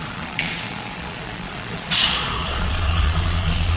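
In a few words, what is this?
spatula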